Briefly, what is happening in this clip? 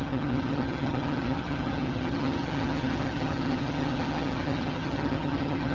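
A motor vehicle's engine runs steadily while moving slowly, a continuous drone with a low hum.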